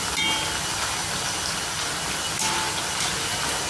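Oil sizzling steadily as spinach murukku deep-fry in a cast-iron pan, with two sharp metallic clinks, one just after the start and one about two and a half seconds in, as steel tongs and a wire slotted spoon knock against the pan while the pieces are turned.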